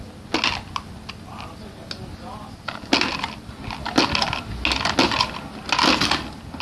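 Plastic clicks, knocks and clatter of a toy garbage truck's lift arm being worked by hand, raising and tipping a plastic toy trash cart. The knocks come irregularly, several in quick clusters, and grow louder and closer together toward the end.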